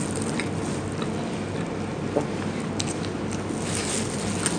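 A person chewing a mouthful of burger with the mouth closed, faint, with a few small scattered clicks.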